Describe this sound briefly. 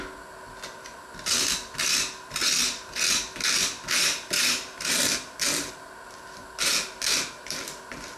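Table knife scraping butter across slices of toasted bread on a wooden board.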